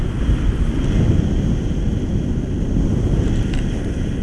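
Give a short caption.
Wind buffeting the microphone of a camera carried in flight on a tandem paraglider: a steady low rumble that swells and eases a little.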